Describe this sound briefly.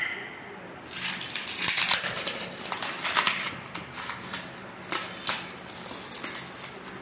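Utility knife slicing through cardboard and tape wrapped around a metal seat frame, with cardboard tearing and crackling in a quick run of scratchy strokes.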